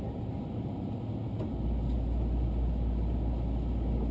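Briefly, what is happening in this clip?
Running noise inside a diesel express train.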